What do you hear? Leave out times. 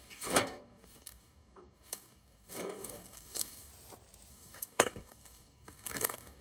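A few separate knocks and clunks as a chainsaw is lifted out of a wheelbarrow and set down on a wooden tree stump.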